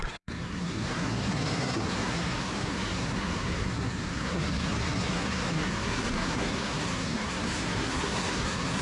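Steady wash of sea surf and wind, an even hiss with no distinct events, after a brief click and a split-second dropout near the start.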